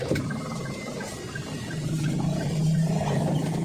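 A car's engine and road noise heard from inside the cabin while driving: a low, even drone that grows louder about halfway through. Over it the turn-signal indicator ticks about three times a second, with a single click just after the start.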